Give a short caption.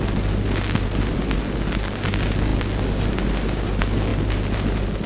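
Grass fire crackling, with scattered sharp pops over a steady low hum and hiss.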